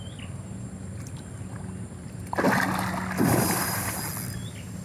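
A hooked barramundi thrashing at the water's surface, splashing in two sudden bursts about two and a half and three and a half seconds in, the second trailing off in a fading hiss of spray.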